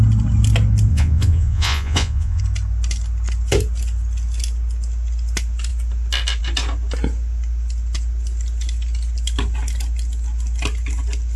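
Scattered light clicks and taps of the plastic parts and joints of a Figure-rise Standard Lite Super Saiyan Goku model kit figure as it is handled and posed, with one louder knock about four seconds in. A steady low hum runs underneath.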